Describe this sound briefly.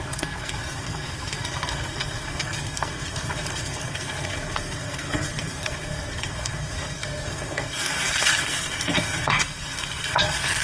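Beaten egg sizzling as it fries in oil in a nonstick pan.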